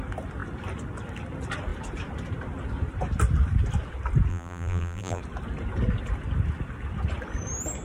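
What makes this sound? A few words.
wind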